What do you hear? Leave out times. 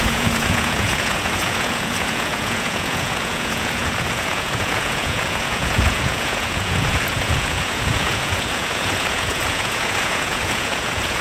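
Steady rain falling on pavement and water, an even hiss with no letup.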